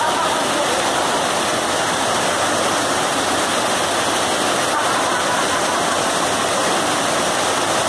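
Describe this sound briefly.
Waterfall pouring over rock at close range: a steady, loud rush of falling water.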